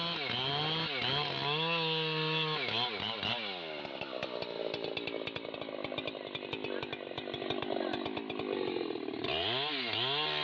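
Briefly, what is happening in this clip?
Husqvarna 3120XP big-bore two-stroke chainsaw sawing into the trunk of a rain tree (trembesi).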